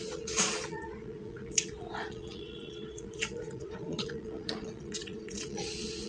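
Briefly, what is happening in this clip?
Close-miked chewing of a hand-fed mouthful of rice and fish curry, with separate wet lip smacks and sharp mouth clicks over a steady low hum.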